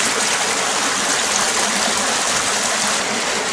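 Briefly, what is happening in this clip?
Running water of a shallow mountain stream running low after a drought, a steady rushing noise that jumps up or down in level at several sudden cuts.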